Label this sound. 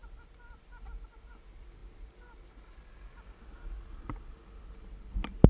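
wind noise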